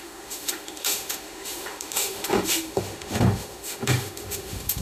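Scattered clicks and knocks of a car's driver's door being reached and opened, its handle and latch clicking; the loudest is a dull thump a little past the middle.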